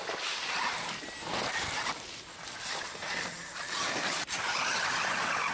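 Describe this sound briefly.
Dry leaves and dirt crunching and rustling in irregular bursts, with scattered sharp clicks and no steady motor tone.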